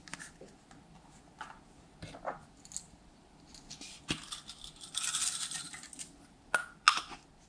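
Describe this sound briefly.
Small plastic tubes of glitter and sequins handled and opened with scattered faint clicks and taps.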